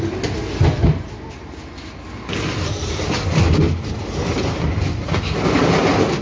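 Large empty plastic water tank being shifted by hand across the floor: two hollow knocks about half a second in, then a rough scraping rumble that comes and goes as the tank is dragged and turned on its base.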